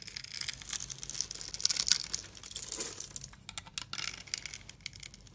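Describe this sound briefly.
Knife cutting and scraping into a dry, grid-scored bar of soap, with crunchy, crumbly crackling as flakes and cubes break off, in uneven strokes.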